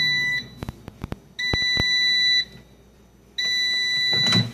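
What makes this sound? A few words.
air fryer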